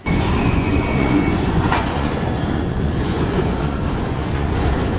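Freight train of covered hopper cars rolling past close by: a loud, steady rumble and clatter of steel wheels on the rails, cutting in abruptly just after the start.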